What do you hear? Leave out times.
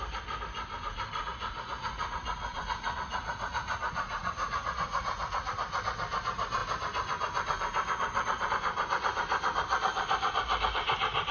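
Recorded Jubilee class steam locomotive sound played by an ESU LokSound decoder through a model locomotive's small onboard speaker: a fast, even run of exhaust chuffs as the model moves.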